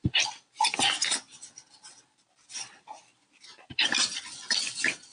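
Handling sounds of a balsa wood rocket fin and small items on a wooden tabletop: a light knock, then brief scrapes and rustles in two bursts, near the start and about three and a half seconds in.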